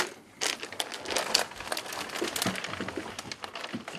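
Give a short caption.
Clear plastic bag of dry cat food crinkling and rustling as it is handled and kibble is shaken out onto a carpeted shelf.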